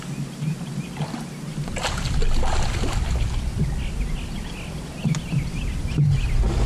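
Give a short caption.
Wind rumbling on the microphone, with a couple of louder gusts and a few small knocks.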